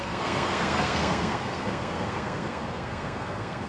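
Steady road noise of a car driving, the tyres running on the road surface.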